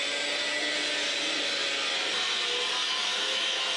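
Electric angle grinder cutting into a steel heating-main pipe: a steady whining, hissing grind that holds at one pitch.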